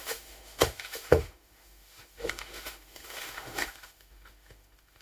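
Handling sounds of a camera and its memory card: a few sharp clicks in the first second and a half, the loudest about one and a half seconds in, then softer rustling and light taps.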